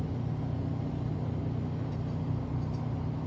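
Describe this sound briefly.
A steady low engine drone.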